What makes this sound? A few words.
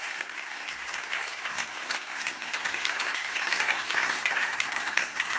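applause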